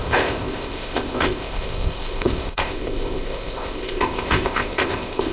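Hilsa roe masala sizzling in oil in a nonstick wok as a flat spatula stirs and scrapes through it, with sharp taps of the spatula on the pan in the second half. The masala is frying down (kasha) in the oil it has released.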